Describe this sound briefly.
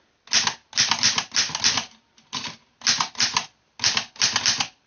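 1924 Corona Three folding typewriter typed on slowly with two fingers.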